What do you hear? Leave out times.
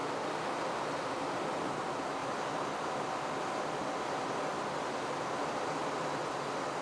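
Steady rushing of water pouring into a Panama Canal lock chamber as it floods, with a faint steady hum beneath it.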